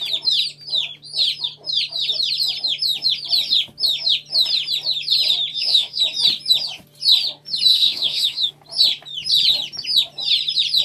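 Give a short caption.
Aseel chicks peeping in a dense chorus of short, high cheeps that each slide downward.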